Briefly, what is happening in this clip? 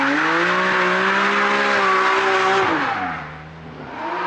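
Drifting BMW cars' engines revving high and falling back again and again, over the steady hiss and squeal of spinning, sliding tyres.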